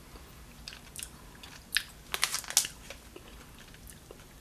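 Close-up chewing of a sour peach gummy candy: scattered wet mouth clicks and smacks, bunched together about one and a half to two and a half seconds in.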